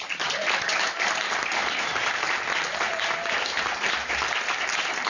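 Audience applauding at the close of a speech, breaking out suddenly just after the start and keeping up steadily.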